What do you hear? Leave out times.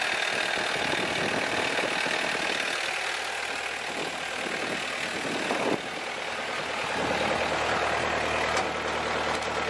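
Cummins diesel engine of a ride-on construction sweeper idling steadily.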